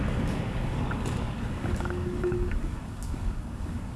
Calle Freud, Madrid, España - The car tunnel sounds
This recording shows all sounds you can here in the inside of the tunnel. These sounds are affected by the particular acoustic of the place.
You can hear:
- Passing cars
- Sewer cover that sounds when cars pass over it
- Sound of echo and reverb
- Another sewer sound far away
- Passing motorbike
- Cars passing over speed bumps
Gear:
Zoom h4n
- Cristina Ortiz Casillas
- Daniel Daguerre León
- Carlos Segura García